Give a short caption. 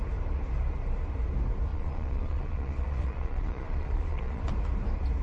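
Passenger train running, heard from inside the carriage: a steady low rumble with a faint even hum and a few light clicks.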